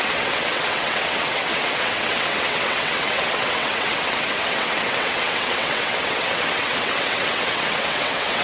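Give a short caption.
Steady roar of a large waterfall and its rapids on the Mekong.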